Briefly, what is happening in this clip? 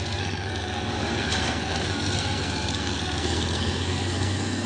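Heavy diesel farm engine running steadily at idle, a low even hum.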